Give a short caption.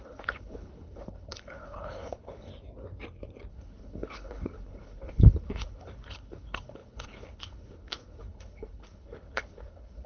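Close-miked chewing and crunching of a crisp green vegetable stalk and of rice eaten by hand, with many small wet mouth clicks.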